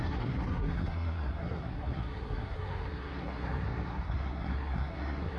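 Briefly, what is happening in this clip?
Bajaj Pulsar NS125's single-cylinder engine running at steady road speed, mixed with heavy wind noise buffeting the bike-mounted camera microphone.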